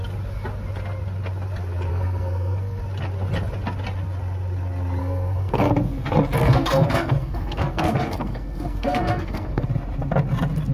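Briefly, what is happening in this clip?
JCB backhoe loader's diesel engine running steadily while its excavator bucket digs.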